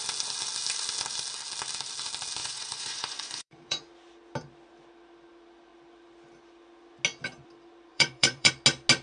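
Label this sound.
welding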